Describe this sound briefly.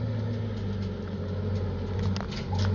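An engine running steadily with a low hum.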